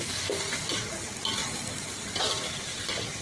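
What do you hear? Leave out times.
Sweet-and-sour sauce and vegetables sizzling in a wok over a gas flame while a metal ladle stirs them, scraping and tapping against the pan.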